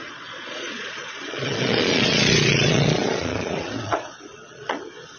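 A motor vehicle drives past, its engine sound swelling and fading over about two seconds. Near the end come two sharp clicks less than a second apart.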